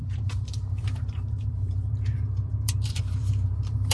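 BMW E60 M5's V10 engine idling steadily, heard from inside the cabin, with scattered small clicks and knocks as a camera and its bag are handled on the passenger seat.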